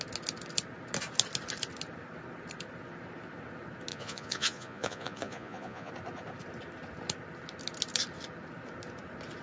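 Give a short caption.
Small plastic toy nurse-set pieces handled by hand: scattered clusters of light, sharp clicks and taps as the toy scissors, a card and a little plastic bottle are moved and tapped.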